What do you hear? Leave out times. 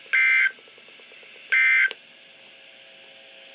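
Weather alert radio sounding the SAME end-of-message code.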